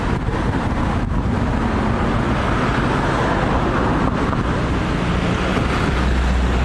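An inland tanker barge's engine running steadily as the barge moves slowly through the lock, heard as an even mechanical noise with a low hum, mixed with wind on the microphone.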